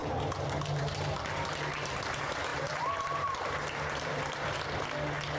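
Audience applauding: a dense run of claps over a steady low hum, with one short whistle-like note about two and a half seconds in.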